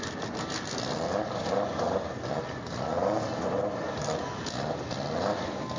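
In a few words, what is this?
car engine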